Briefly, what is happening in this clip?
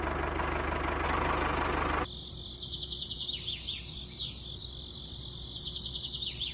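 Small electric gear motor of a homemade toy tractor running, with its whirring and the wheels' rumble heard in short takes separated by abrupt cuts. Between them, a high, steady, shrill whine with a fast pulsing texture.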